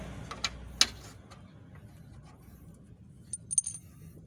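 Metal clinking of bolts, washers and a socket against an aluminium subframe brace as it is held in place and its bolts started by hand: a few sharp clinks in the first second, then lighter high metallic ticks later on. A low vehicle hum fades out within the first second and a half.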